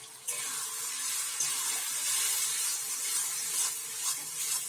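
Tomato-onion masala with freshly added ground spices sizzling in hot mustard oil in a metal kadai, stirred with a metal spatula that scrapes against the pan. The sizzling starts suddenly about half a second in as the stirring begins, with sharp scrapes of the spatula on the pan.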